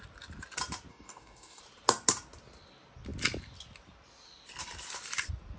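A raw egg knocked sharply against a stainless steel mixing bowl and cracked open, the single loudest crack about two seconds in. Lighter clicks, taps and soft handling noises come before and after it.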